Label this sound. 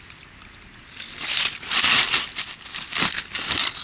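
dry leaves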